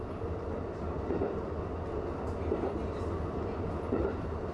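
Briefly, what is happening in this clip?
Resort Asunaro HB-E300 series hybrid railcar running along the track, heard from inside: a steady low running hum with wheels clicking over the rail joints.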